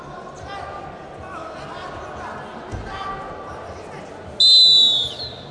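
A referee's whistle, blown once near the end as a single loud, shrill blast of just under a second, stopping the wrestling bout. Before it, indistinct voices echo in a large hall, with a dull thud about halfway through.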